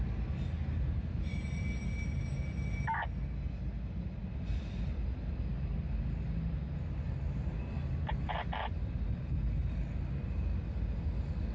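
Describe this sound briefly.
Rail yard train noise: a steady low rumble.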